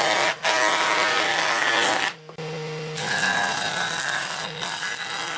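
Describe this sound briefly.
Jointer running with wooden boards fed across its cutterhead.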